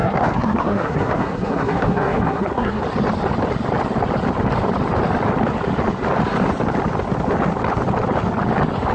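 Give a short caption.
Running noise of a moving vehicle with wind buffeting the microphone, a steady rushing rumble with irregular crackle through it.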